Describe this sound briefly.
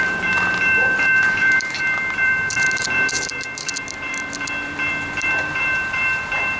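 Railroad grade-crossing warning bell ringing at an even, rapid beat, warning of an approaching train.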